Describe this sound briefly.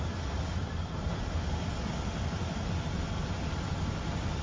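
Steady low drone of a bus engine and road noise, heard from inside the cab of an AC sleeper coach cruising on a highway.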